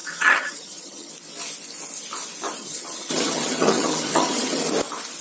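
Onion, coconut and freshly added chopped tomato sizzling in a non-stick frying pan, stirred with a spatula that scrapes across the pan. The sizzle grows louder a little past halfway. It opens with two sharp knocks about a second apart.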